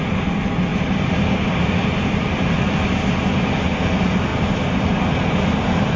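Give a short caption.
John Deere S670 combine running while harvesting soybeans: a steady engine and threshing-machinery drone with a held low hum.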